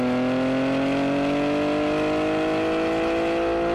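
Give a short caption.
BMW G80 M3's twin-turbo straight-six, breathing through a non-resonated single midpipe, driven hard on track: the revs climb steadily and drop sharply at gear changes on its manual gearbox, over and over.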